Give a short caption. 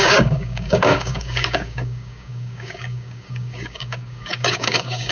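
A VHS tape and its plastic case being handled: rustling and scattered plastic clicks.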